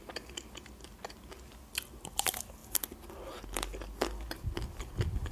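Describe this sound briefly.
Close-miked biting and chewing of a chocolate-coated Milka ice cream bar.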